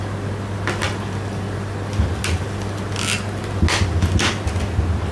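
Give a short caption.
Hard plastic clicks and snaps as Blu-ray discs are pressed onto the centre hubs of a clear plastic Blu-ray case. The clicks are scattered.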